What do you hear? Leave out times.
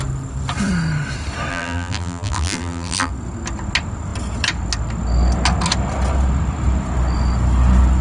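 Metal clinks and taps from a wrench on the 14 mm lower starter mounting bolt as it is worked loose by hand, irregular sharp clicks throughout.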